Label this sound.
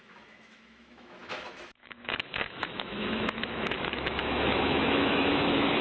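garbage truck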